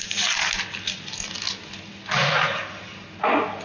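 Rustling and light clinking of a leather jacket being searched by hand, then a sharp thump a little past two seconds in and a softer knock near the end, as something is pulled out and put down.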